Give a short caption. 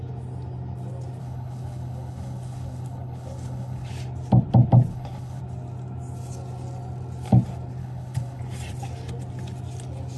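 Handling noise from a Sunshine SD-18E electric screwdriver kit's metal parts and cardboard box in gloved hands.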